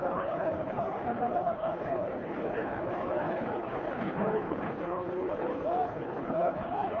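People talking continuously over steady background noise.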